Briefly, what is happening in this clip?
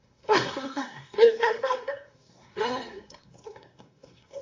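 People laughing.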